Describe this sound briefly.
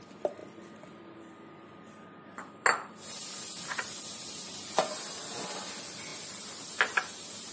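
Chunks of muskmelon and a serving cup knocking and clinking against a stainless steel mixer-grinder jar as the fruit, milk and sugar are added, in scattered short knocks.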